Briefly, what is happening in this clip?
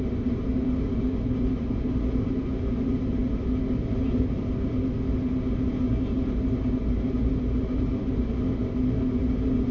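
Steady low hum and rumble of a stationary RER B electric train heard from inside its driver's cab.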